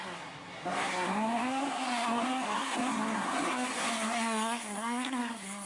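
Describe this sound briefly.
Rally car engines revving hard.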